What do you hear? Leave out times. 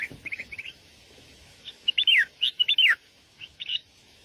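A small songbird calling over and over.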